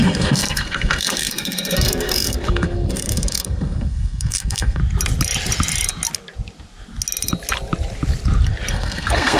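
Spinning reel being cranked while playing a hooked fish, its gears giving irregular ticks and clicks, with a short buzzing tone early on. Near the end the fish splashes at the landing net.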